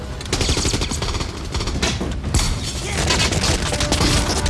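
Automatic gunfire in rapid, dense bursts over a steady low rumble.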